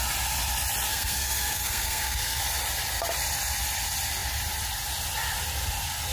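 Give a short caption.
Onion-tomato masala sizzling steadily in a hot metal pot as yogurt is poured into it from a clay bowl.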